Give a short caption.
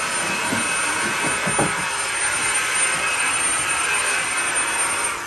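Steady rushing noise, like a running appliance.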